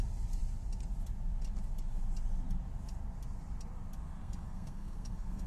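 A car's turn-signal indicator ticking steadily, about two clicks a second, over the low hum of the idling engine inside the cabin while waiting to turn.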